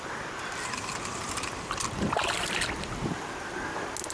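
Water lapping and sloshing against the side of a small anchored boat, with a low steady rumble of wind and a few faint clicks and knocks.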